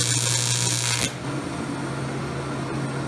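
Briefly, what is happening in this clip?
TIG welding arc buzzing steadily with a hissing crackle while a bead is laid on metal intercooler piping.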